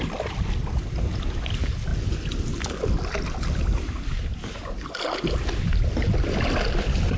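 Wind and handling rumble on a close microphone, with small splashes and clicks as hands work a landing net holding a trout in shallow river water. It grows louder near the end.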